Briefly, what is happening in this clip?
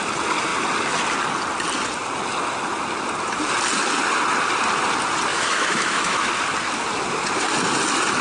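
Coloured pencil scratching on paper as an area is shaded in: a dry hiss that swells and fades with each run of strokes.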